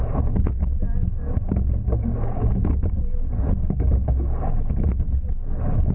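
Sweep-oared racing shell under way at race pace: a sharp knock of the oars and oarlocks at each stroke, about once a second, over a steady rush of wind on the microphone and water along the hull.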